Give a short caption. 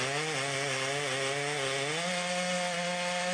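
Two-stroke chainsaw cutting into a tree trunk, its engine revving up and down under load.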